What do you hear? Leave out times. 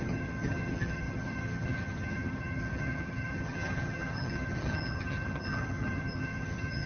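Long freight train of boxcars rolling slowly past and away.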